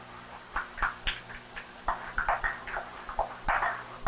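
A stirring utensil tapping and clinking against a glass mixing bowl as waffle batter is mixed, in irregular taps about three a second, some ringing briefly.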